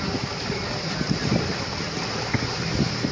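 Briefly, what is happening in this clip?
Water rushing and lapping along the hull of a slowly moving tour boat, over the boat's steady running noise.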